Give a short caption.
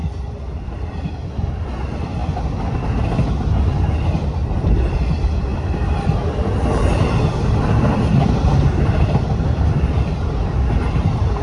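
Double-stack intermodal freight train rolling past at close range: a steady rumble of steel wheels on the rails that slowly grows louder, with scattered clicks from the wheels and couplings and a couple of brief high wheel squeals.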